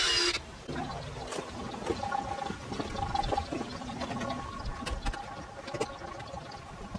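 Wooden rafters and braces being handled: a brief loud scraping rush near the start, then scattered light knocks of timber over a faint steady hum.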